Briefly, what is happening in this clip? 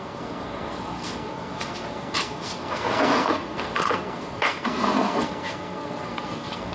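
Kitchen handling clatter.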